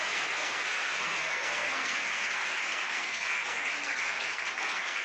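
Congregation applauding, a loud, dense clapping that thins and turns uneven near the end.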